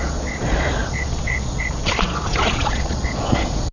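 Insects chirping in a steady, faint pulse about three times a second, with a single sharp knock about halfway through.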